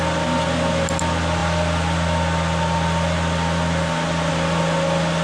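Tractor engine running at a steady pitch, a constant low hum, with two faint clicks about a second in.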